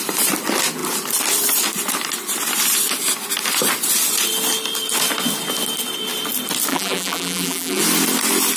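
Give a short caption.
Paper notebook being handled and its pages turned.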